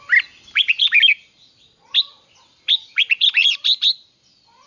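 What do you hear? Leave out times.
Red-whiskered bulbul singing.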